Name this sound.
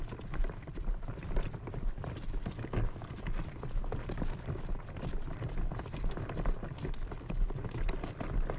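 footsteps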